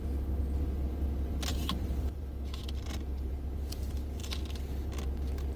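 Kitchen room tone: a steady low hum with gas burners lit, broken by a few light clicks and a small metallic clink of cookware and phone handling, the clearest about two seconds in.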